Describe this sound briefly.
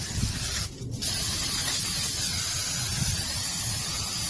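Aerosol spray-paint can spraying black paint, a steady hiss: a short burst.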